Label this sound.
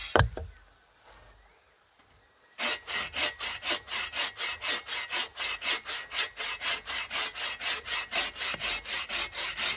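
bow saw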